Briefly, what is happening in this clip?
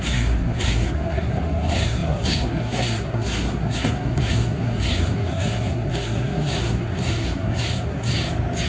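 A bristle hair brush stroked repeatedly over short, close-cropped wave hair.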